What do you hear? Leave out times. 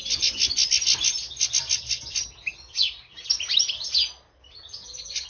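European goldfinch singing: long runs of rapid twittering and tinkling trills, broken by a few short pauses.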